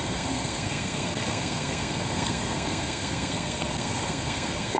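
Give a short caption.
Steady rushing of a nearby stream or waterfall.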